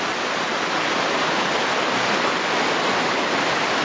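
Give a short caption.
Waterfall in spate after recent rains, a steady full rush of water falling onto rocks, with the fast rocky stream below churning over boulders.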